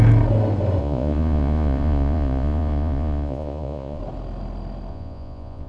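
Car driving at road speed, its engine running steadily under a low road rumble. The sound fades gradually over the last few seconds.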